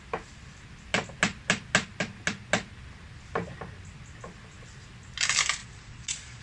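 A quick run of about six sharp clicks over a second and a half, with a few fainter clicks around them, then a short hiss near the end, all faint.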